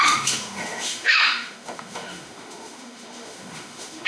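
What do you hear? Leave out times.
Chihuahuas yipping and barking in play.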